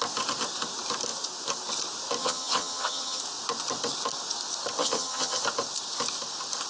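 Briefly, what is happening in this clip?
Irregular rapid clicking and tapping of great tits and other small birds pecking at seed and hopping about a window-mounted feeder and twig perches. A few faint, short high chirps come through now and then.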